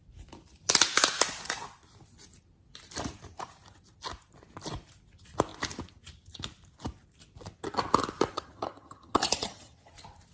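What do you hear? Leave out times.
Thin clear plastic cup crackling and crinkling in the hands as a lump of soft green slime is pulled out of it and squeezed, in irregular bursts of handling noise.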